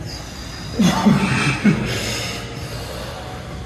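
A man's short gasps and groans from the cold shock of sinking into a cold plunge pool, three quick voice sounds falling in pitch about a second in, then a second of heavy, breathy exhaling.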